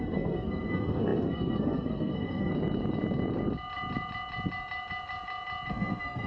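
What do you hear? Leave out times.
Dutch level-crossing warning bells ringing rapidly and continuously while the half-barriers lower, the signal that a train is approaching.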